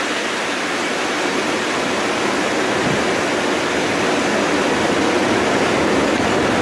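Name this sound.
wind and rain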